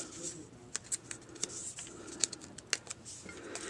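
Backing papers being peeled off small foam adhesive squares and paper handled between the fingers: scattered light ticks, snaps and short rustles.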